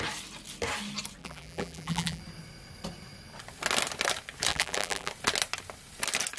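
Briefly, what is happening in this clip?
Wet squishing and clicking as raw oysters are rubbed clean by hand in a bowl.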